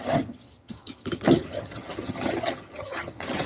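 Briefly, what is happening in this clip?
Cardboard shipping box and paper packing being handled.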